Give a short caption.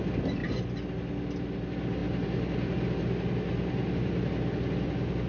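International semi-truck's diesel engine running at a steady cruise with road noise, heard from inside the cab at highway speed.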